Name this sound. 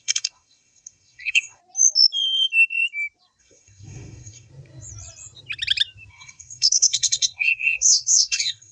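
flycatcher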